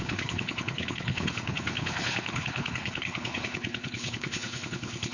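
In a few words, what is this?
engine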